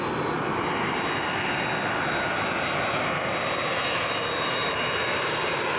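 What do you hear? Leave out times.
Boeing 767-300ER airliner on landing approach passing overhead.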